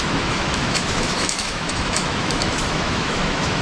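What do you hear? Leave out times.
Steady, even outdoor background hiss with no clear source, broken by a few faint clicks.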